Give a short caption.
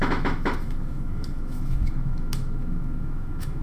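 Hands opening a sealed cardboard trading-card box.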